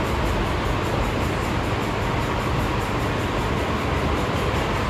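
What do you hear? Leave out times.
Steady background noise with a low rumble, unchanging throughout, like the room tone of an office.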